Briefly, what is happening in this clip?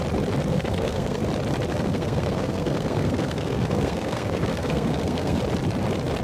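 Weedhopper ultralight aircraft engine running steadily in flight, a loud even drone, with wind buffeting the microphone.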